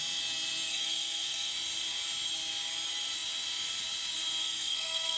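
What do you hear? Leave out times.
Angle grinder with a cut-off disc, guided by a homemade base plate, cutting a long straight line through sheet steel. The motor runs at full speed with a steady high whine and the hiss of the disc biting the metal.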